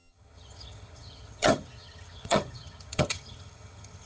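Four sharp knocks over a steady low background hum that begins after a brief silence: a loud one about one and a half seconds in, another about a second later, then a quick pair near the end.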